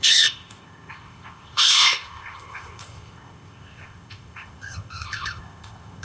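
Budgerigars calling: a loud squawk just under half a second in and a louder harsh screech about one and a half seconds in, then softer chirping chatter.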